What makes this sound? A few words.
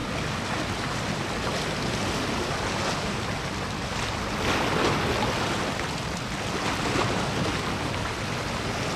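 waves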